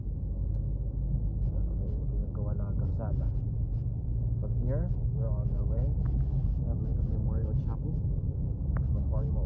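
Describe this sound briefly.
Steady low rumble of road and engine noise inside a car's cabin while it drives through city traffic.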